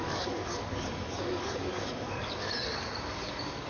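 A dog sniffing hard in quick short bursts, about four a second. A few faint high chirps come in over the second half.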